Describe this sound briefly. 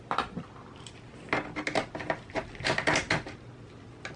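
Mini Phillips screwdriver working small screws on the bottom of a laptop's plastic case: several bursts of quick clicking, with single knocks and taps on the case in between.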